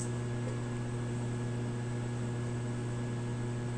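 Steady electrical hum with a few higher overtones over an even hiss, the background noise of the recording chain, with a faint click at the very start.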